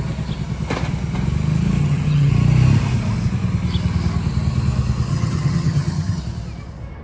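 Motorcycle engine idling with a rapid low pulsing, growing louder over the first three seconds, then easing back and fading near the end.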